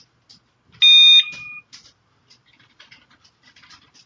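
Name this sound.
alarm beep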